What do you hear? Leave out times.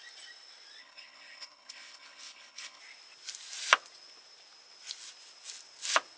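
Knife chopping on a wooden cutting board: irregular knocks and taps, some in quick runs, with a few louder chops.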